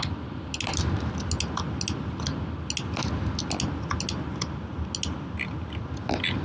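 Irregular clicks of a computer mouse and keyboard during CAD drafting, single clicks and quick clusters with short pauses between them.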